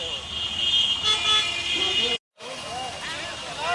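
Roadside traffic noise, with a vehicle horn held as a steady high tone through the first second and a half, under indistinct voices. The sound cuts out completely for a moment about two and a half seconds in, then voices return.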